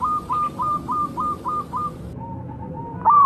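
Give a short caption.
Zebra dove (perkutut) cooing.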